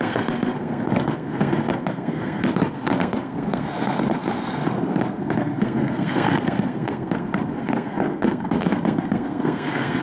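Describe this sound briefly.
Fireworks display.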